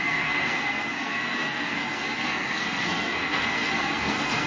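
2D snack-pellet production line (extruder and pellet-cutting machine) running: a steady mechanical noise with a constant high-pitched whine.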